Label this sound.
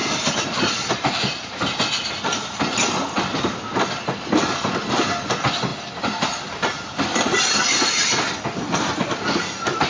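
train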